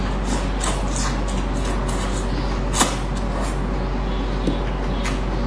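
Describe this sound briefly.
Eating sounds: wooden chopsticks clicking against a ceramic plate and rice bowl, with soft wet chewing in between.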